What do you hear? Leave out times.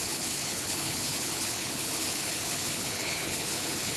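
Golden Laser fibre laser cutting machine cutting a metal sheet: a steady hiss over a low machine rumble.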